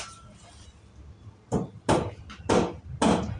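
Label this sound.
saw sharpener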